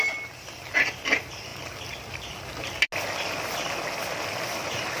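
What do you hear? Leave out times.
A metal spatula scrapes and knocks against a metal pot a few times as beef in a watery masala gravy is stirred. After a short break the gravy bubbles steadily as its water boils off.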